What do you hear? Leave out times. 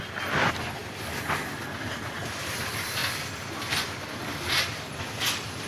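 Goods train of Indian Railways BOXNHL open wagons rolling past close by: a steady rumble of wheels on rail, broken by several sharp clacks from the wheels.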